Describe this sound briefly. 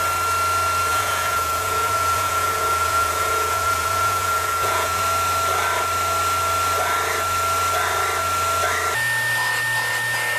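Belt grinder running, its abrasive belt rubbed with a crepe rubber cleaning stick. The work is edited into several loud stretches of steady machine noise, each with its own whine and hum, with brief quiet gaps and a few clicks between them.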